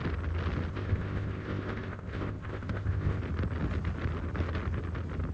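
Wind buffeting a phone microphone on the deck of a moving fast ferry, over the boat's steady low engine drone.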